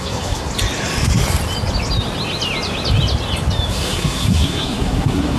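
Breath blown in repeated puffs into a smouldering tinder bundle to bring it to flame, with birds chirping in the background.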